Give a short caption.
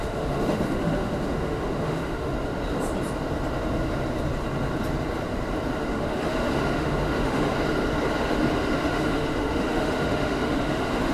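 Electric multiple-unit train running steadily along the line, heard from inside the car: an even rumble of wheels on rail with a faint steady hum.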